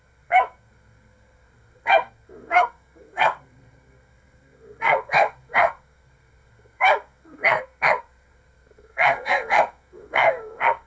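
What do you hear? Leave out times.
A man imitating a dog with his voice.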